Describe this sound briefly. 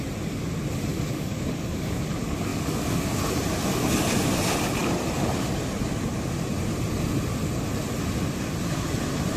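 Sea waves hitting the shore: a continuous low rush of surf.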